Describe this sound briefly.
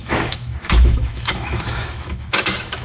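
Irregular clicking and clinking of hand tools working fasteners under a car.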